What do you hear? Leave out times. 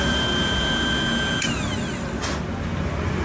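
Key-duplicating machine running: its spindle motor whines steadily while the vertical end-mill cutter grinds a track into a metal key blank.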